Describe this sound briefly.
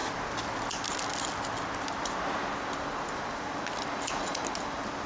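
Bonsai pruning shears snipping small branches from a Lebanon cedar: a scattering of short, sharp clicks over a steady background hiss.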